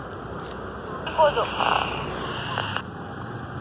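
A short voice reply comes through the speaker of a Baofeng 888s handheld walkie-talkie about a second in. It is thin and broken up by radio static, and the static switches on and off with the transmission, lasting under two seconds. A steady hiss sits underneath throughout.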